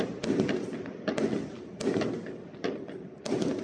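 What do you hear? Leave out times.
Fireworks fired at close range: a long string of bangs and crackles, with shells launching and bursting.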